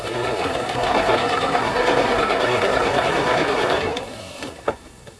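Singer 7466 computerized sewing machine stitching a straight-stitch seam: the motor and needle run fast and steady, pick up speed about a second in, and stop after about four seconds. A single sharp click follows near the end.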